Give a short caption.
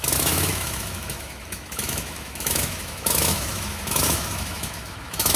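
Motorcycle engine running and being revved, its sound rising and falling in repeated swells.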